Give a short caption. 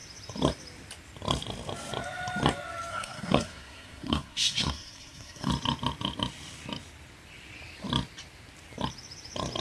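Hereford sow grunting over and over to her suckling piglets.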